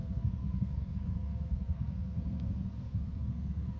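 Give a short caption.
Steady low rumble, with a faint steady hum tone over it. The last notes of a piano chord ring out and fade in the first moment.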